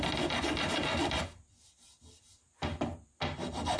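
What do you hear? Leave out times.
Flat metal file rasping across the white oak handle of a longbow in repeated back-and-forth strokes, cutting a notch into the side of the handle.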